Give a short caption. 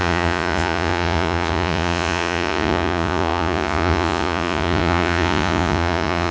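Steady drone from an Airbus A340-600 on the ground as it is towed slowly by a tug, with a faint steady whine, at an even level and with no sudden events. Low wind rumble on the microphone.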